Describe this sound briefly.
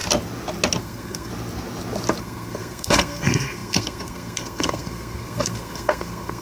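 Irregular clicks, taps and scrapes of a flat metal tool against the Dyson DC17's plastic cleaner head as it works at the slotted fasteners without a coin.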